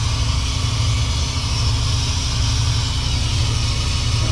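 An engine idling steadily, a low even hum with no change in speed.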